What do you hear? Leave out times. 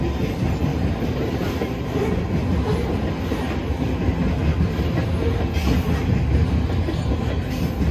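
Freight cars of a manifest freight train rolling past.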